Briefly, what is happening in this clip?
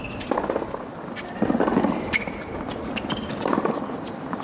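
Tennis rally on a hard court.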